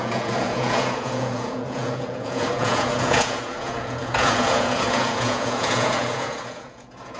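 Wheeled steel engine stand carrying a V8 crate engine being pushed across a concrete shop floor: casters rolling and the stand and its drip tray rattling steadily. The rattle drops away about six and a half seconds in.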